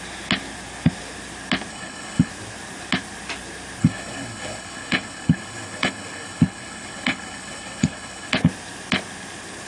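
Computer mouse clicking: about sixteen separate sharp clicks, roughly one every half second to second, some as quick doubles, as the pointer closes a window and draws handwriting on screen.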